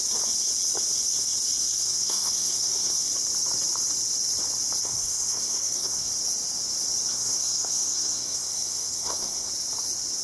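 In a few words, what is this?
insects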